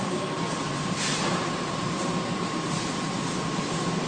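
Steady machinery hum and hiss, with a thin, steady high whine, and a faint brief swell of noise about a second in.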